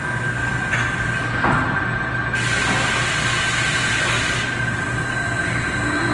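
Robotic drilling and countersinking cell running: a steady machine hum with a high, steady whine over it. There are a couple of clicks about half a second in, then a rushing hiss for about two seconds midway.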